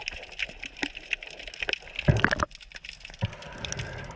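Underwater ambience picked up by a submerged camera: a dense, irregular crackle of sharp clicks, with a couple of louder water rushes about two and a half seconds in and again at the end.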